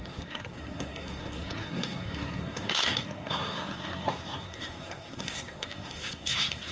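Cats crunching dry kibble, a run of short crackly chewing sounds. A loud, brief scuffing noise comes about two and a half seconds in.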